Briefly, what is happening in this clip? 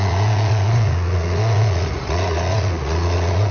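Mega truck engine running under heavy throttle through a mud pit.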